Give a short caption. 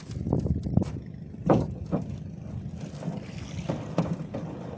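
Repeated knocks, clacks and rustling as a long collapsible framed trap net (lú) is lifted and paid out over the side of a boat, over steady wind rumble.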